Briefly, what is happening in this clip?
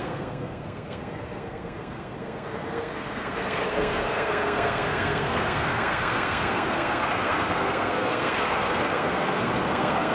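Airbus A380's jet engines roaring as the airliner lands and rolls out on the runway.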